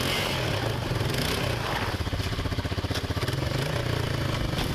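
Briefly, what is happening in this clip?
ATV (quad) engine running steadily under load while the machine sits with its front wheels in a snowy brook.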